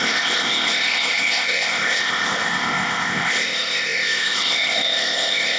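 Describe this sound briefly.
Radio-controlled monster truck's motor revving hard and easing off as the truck churns through a mud pit, its high pitch rising and falling again and again.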